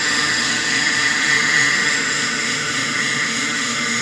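Small DC motor from a hand-crank flashlight, driven as a motor by a 6-volt charger, running with a steady whine whose pitch wobbles up and down rhythmically. The wobble comes from the flashing red and white LEDs loading the circuit.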